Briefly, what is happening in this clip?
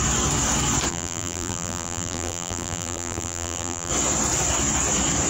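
Crickets trilling steadily at night in a high, even chorus over a low background hum.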